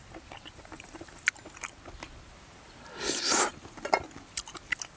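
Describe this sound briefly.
Person eating a bowl of pork-bone soup (gamjatang) and chewing, with scattered small clicks.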